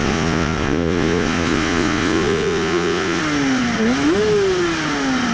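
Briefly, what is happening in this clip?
Classic race motorcycle engine heard onboard at racing speed, with wind rushing past.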